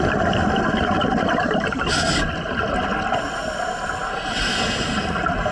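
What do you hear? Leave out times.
Scuba divers breathing through their regulators underwater.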